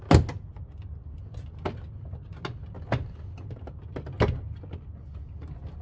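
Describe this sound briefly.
Plastic door-panel clips snapping and clicking as a Tesla Model S interior door card is worked free of the door.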